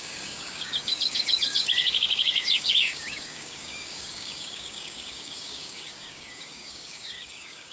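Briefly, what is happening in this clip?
Tropical forest insects: a steady, rapidly pulsing high-pitched buzz throughout.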